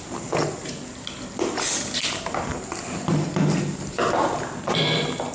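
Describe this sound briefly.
Close-miked eating by hand: fingers mixing rice and chicken curry on a plate, with chewing and mouth smacks coming as many short, irregular clicks.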